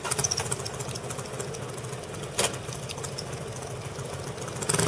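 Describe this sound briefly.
Harley-Davidson Sportster XL1200R's V-twin breathing through an OVER aftermarket muffler.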